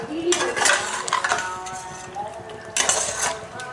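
A spoon stirring chicken in a thick masala paste, scraping and clinking against the sides and bottom of a non-stick cooking pot in two short spells.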